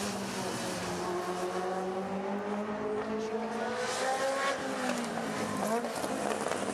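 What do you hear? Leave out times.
Peugeot 205 Turbo 16 Group B rally car's turbocharged four-cylinder engine at high revs on the move, its pitch falling and climbing again with gear changes.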